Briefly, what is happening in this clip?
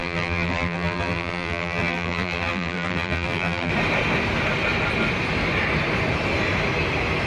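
Double-stack intermodal freight cars rolling past: a steady, continuous rumble with wheels clacking over the rail joints.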